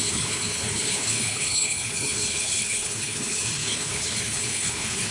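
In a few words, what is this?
freight train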